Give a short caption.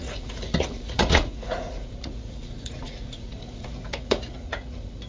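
Scattered light metal clinks and knocks as a swivel rocker's metal seat frame is set onto the swivel base, its bolts fitted through the spring plates.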